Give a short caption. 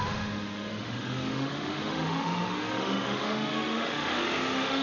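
Supercharged V8 in a Nissan Patrol under full throttle on a chassis dyno, revs climbing steadily through the gears with a high whine rising alongside.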